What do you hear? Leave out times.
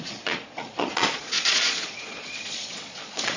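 Irregular knocks, clicks and plastic clatter of a commercial dehumidifier being set up by hand, its cord and hose handled against the unit's housing.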